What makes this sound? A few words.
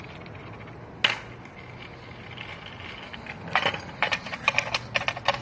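skateboard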